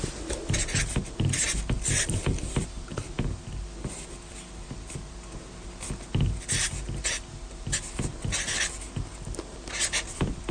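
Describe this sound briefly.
Black felt-tip marker writing on a large paper pad: an irregular run of short strokes, one digit after another, over a faint steady hum.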